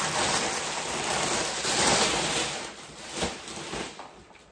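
Crinkling and rustling of a plastic shipping bag being handled and searched through, fading after about three seconds, with a couple of light knocks near the end.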